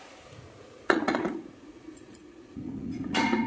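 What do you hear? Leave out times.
Half-softened onions frying in oil in a pressure cooker.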